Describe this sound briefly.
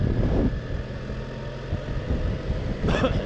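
Motorcycle engine running as the bike rides on, with wind rushing over the microphone.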